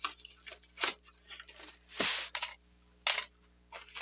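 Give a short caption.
Stick pins being pulled one by one from a dried, starched crocheted doily pinned over plastic sheeting.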